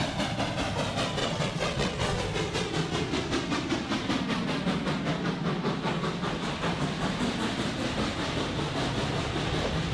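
Steam locomotive and its passenger train passing close by: a fast, steady rhythm of beats with a rushing noise whose pitch sweeps down as it goes past. The sound fades out quickly near the end.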